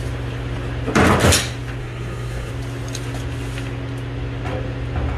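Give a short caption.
Dent pulling on a van's steel body panel.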